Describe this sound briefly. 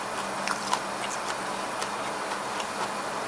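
Light scattered clicks and ticks of wooden chopsticks picking up a piece of fried fish cake from a ceramic plate.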